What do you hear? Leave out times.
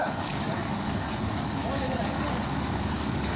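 A railway breakdown crane's diesel engine running steadily, with men's voices calling out over it.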